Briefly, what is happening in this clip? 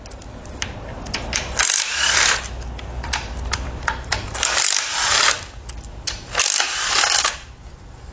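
Cordless impact driver with a 10 mm socket spinning out timing-cover bolts in about six short hammering bursts, with light metallic clinks of the loosened bolts between them.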